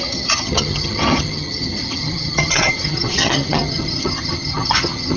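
Crickets chirring steadily at a high pitch, with a few sharp metallic clanks of a steel cooking pot's lid and utensils, the loudest about three seconds in.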